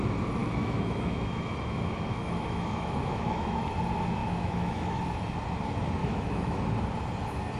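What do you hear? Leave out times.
Kawasaki Heavy Industries C151 metro train heard from inside the car while running on the track: a steady rumble of wheels and running gear. Over it sits the faint whine of its GTO-VVVF traction equipment, with one tone gliding slowly down in pitch in the later part.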